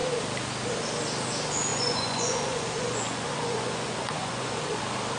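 Birds calling by a lake: a run of soft, low hoot-like calls about twice a second, with a few short, high, thin peeps in the middle and a single sharp click near the end.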